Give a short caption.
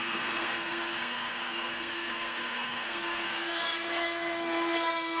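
Small rotary tool in a drill press stand running steadily at slow speed, a constant motor whine with hiss, as its bit drills into a hardened polymer clay bead.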